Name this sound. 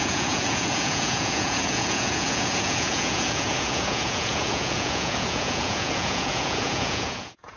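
waterfall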